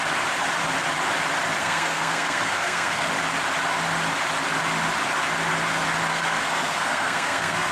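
Steady rushing noise, like a running fan, with a faint low hum that comes and goes.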